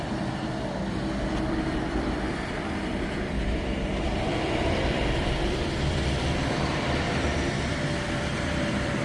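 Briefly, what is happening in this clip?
Steady low rumble of motor vehicles running, a car engine and traffic noise, with no sudden events.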